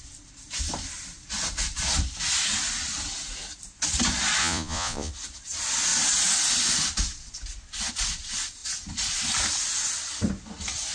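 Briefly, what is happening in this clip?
Hand sanding of a painted wooden cabinet-door frame, the final sanding of the paint finish: abrasive scratching back and forth over the wood in irregular runs of strokes with short pauses.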